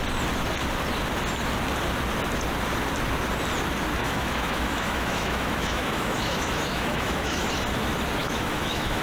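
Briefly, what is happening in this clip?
Steady low rumble of wind outdoors, rising and falling, with small birds singing many short, high chirps throughout.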